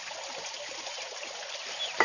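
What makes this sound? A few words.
chopping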